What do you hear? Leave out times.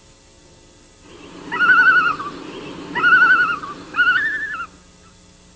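Common loon giving its tremolo call.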